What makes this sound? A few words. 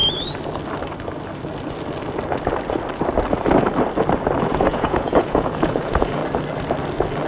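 footsteps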